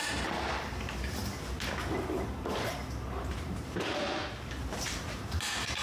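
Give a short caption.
Rummaging on pantry shelves: irregular knocks, clunks and clatter as bottles and containers are moved about.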